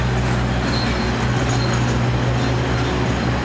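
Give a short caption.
KiHa 47 series diesel railcar running into a station.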